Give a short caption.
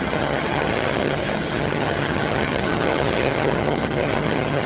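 Passenger train coaches running along the track, heard from an open carriage window: a steady rumble and rush of wheels on rail and passing air.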